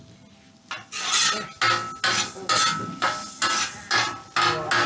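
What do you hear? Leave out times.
Metal spatula scraping and chopping scrambled eggs on a Blackstone griddle's steel cooktop.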